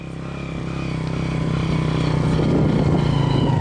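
Small engine of an old motorcycle running steadily as it is ridden, fading up over the first two seconds and then holding a constant hum.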